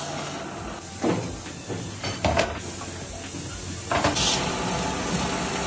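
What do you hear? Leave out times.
Moulding-press workshop noise.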